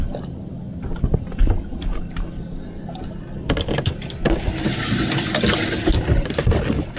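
Knocks and clicks of handling on a fibreglass boat deck as a caught crappie is dealt with. In the middle comes a rush of splashing water lasting about a second and a half.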